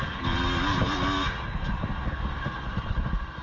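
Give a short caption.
1983 Yamaha IT 250's two-stroke single-cylinder engine revving up and down as the dirt bike is ridden hard along an enduro trail.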